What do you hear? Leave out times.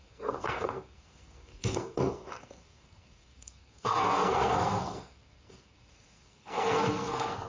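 Bicycle chain being handled with a chain-breaker tool: a short rustle.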